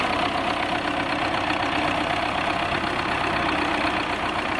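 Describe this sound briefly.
Diesel engine of a wheeled tractor with a front-loader bucket running steadily as the tractor works.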